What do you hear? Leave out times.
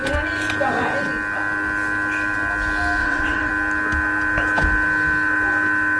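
Hot air rework station blowing on a laptop motherboard to heat and solder in an SMD capacitor.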